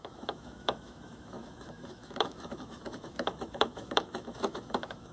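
Screwdriver turning a screw into the cabinet of a portable TV set: a run of small irregular clicks and ticks of metal on metal and plastic, coming thicker from about halfway in, with a louder cluster near the end.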